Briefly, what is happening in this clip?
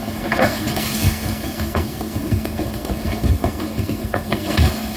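Wooden spoon stirring and scraping minced meat and potatoes in a clay cooking pot while frying them, with a handful of sharp knocks of the spoon against the pot. A faint steady hum runs underneath.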